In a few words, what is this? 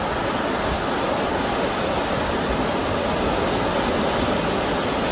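ocean surf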